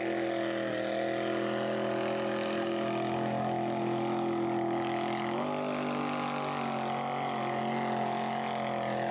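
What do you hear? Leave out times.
Mud trucks' engines running hard at high revs while plowing through a mud pit, the pitch dipping sharply and climbing back several times.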